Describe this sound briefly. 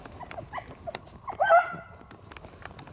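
Beagles giving voice on a rabbit's track: scattered short yips.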